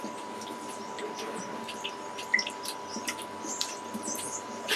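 Peeled hog plums being rubbed and turned by hand in a glass bowl of water: irregular small splashes and sloshing, with a faint steady tone underneath.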